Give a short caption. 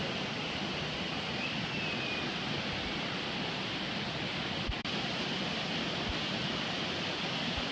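Waterfall pouring into a rock plunge pool: a steady, unbroken rush of falling water.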